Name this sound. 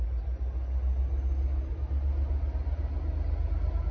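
locomotive horn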